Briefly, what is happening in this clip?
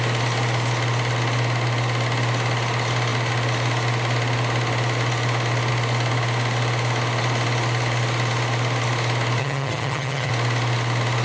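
8mm film projector running: a loud, steady motor hum and mechanical whir that does not change.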